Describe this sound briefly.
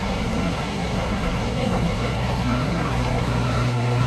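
Fire engine's diesel engine running as it reverses, its backup alarm beeping steadily.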